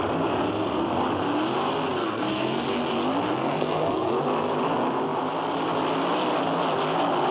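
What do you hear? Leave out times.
Several dirt-track sprint cars' V8 engines running at racing speed in a continuous loud drone. The pitch wavers up and down as the cars pass and work the throttle.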